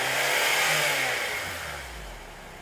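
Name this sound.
car exhaust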